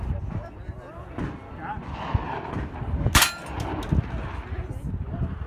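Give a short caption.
.22 rimfire rifle fired shot by shot.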